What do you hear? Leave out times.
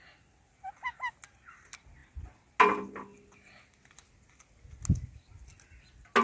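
Indian ringneck parrots calling: soft chirps.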